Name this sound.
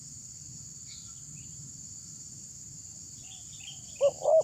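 dove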